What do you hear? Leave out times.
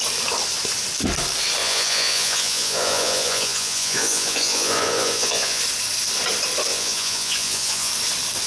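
Beef, scallop adductor and mushroom pieces sizzling on a hot round grill pan, a steady hiss.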